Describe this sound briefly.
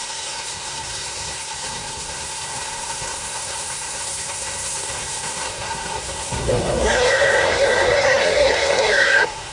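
Ezh3 metro car.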